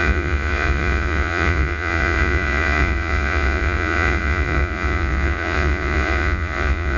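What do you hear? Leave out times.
Arctic Cat Z440 snowmobile's two-stroke engine running hard at speed on the trail, a steady high note.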